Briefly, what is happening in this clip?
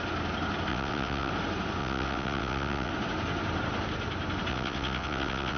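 Heavy road-paving machinery running steadily.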